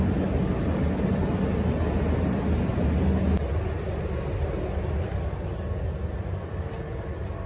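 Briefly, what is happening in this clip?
Steady low rumble and hum of outdoor ambience.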